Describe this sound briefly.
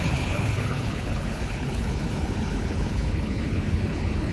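Steady low rumble of an airliner cockpit's background noise.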